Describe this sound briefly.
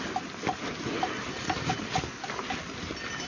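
A herd of cattle grazing at close range: grass tearing and chewing, with irregular small ticks and crackles as the animals feed and shift.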